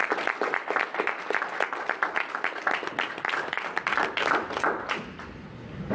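Applause from a small audience, individual hand claps distinct, thinning out and stopping about four and a half seconds in.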